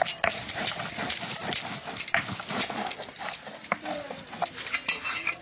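Stone roller rubbed and knocked back and forth on a flat grinding stone (shil-nora), grinding wet garam masala, in quick repeated strokes that thin out and fade near the end.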